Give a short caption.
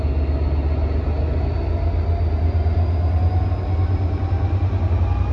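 Class 66 diesel-electric freight locomotive running past, its two-stroke V12 diesel engine giving a deep hum with a whine rising in pitch.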